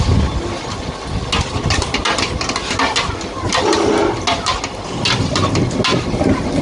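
Sharp metal clinks and knocks of lassi-making: a metal bowl scooping yogurt into metal lassi pots and a wooden churner knocking inside a pot, about ten irregular strikes with a short ring.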